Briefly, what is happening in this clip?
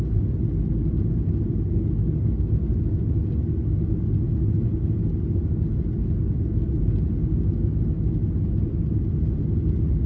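Boeing 737-900ER heard from the cabin on its takeoff roll: its CFM56-7B engines at takeoff thrust and the wheels rumbling over the runway, a loud, steady, deep rumble.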